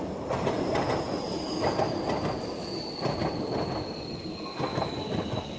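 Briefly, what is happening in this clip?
Kobe Municipal Subway 6000-series train passing close by, its wheels clacking over rail joints in quick irregular knocks, with a high whine that slowly falls in pitch as it slows.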